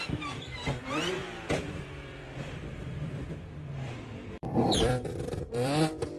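Tuned Audi's engine revved hard in repeated rising sweeps, settling briefly in the middle; about four and a half seconds in it turns louder, with sharp cracks among the revs as the exhaust backfires and spits sparks.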